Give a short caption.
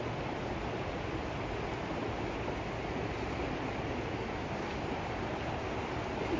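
River rapids: fast water rushing over rocks, a steady loud rush.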